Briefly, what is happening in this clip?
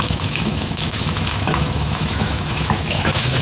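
Egg and onion omelette sizzling in hot oil in a ceramic non-stick wok.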